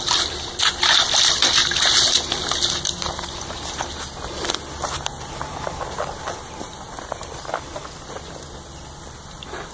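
A Quarter Horse's hooves splashing and squelching through a muddy puddle at a walk, loudest and busiest in the first three seconds. After that come softer, scattered hoofsteps in the wet dirt.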